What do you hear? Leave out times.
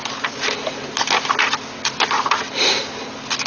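Glossy pages of a thick program being flipped and handled by hand.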